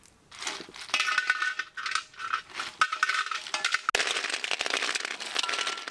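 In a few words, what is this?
snail shells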